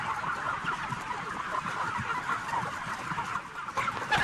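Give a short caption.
Steady chatter of a shed full of broiler chickens, many birds peeping and clucking at once.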